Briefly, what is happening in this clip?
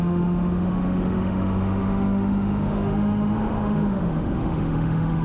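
BMW 318ti Cup race car's four-cylinder engine running hard at high revs. Its pitch holds steady for long stretches and jumps abruptly at gear changes.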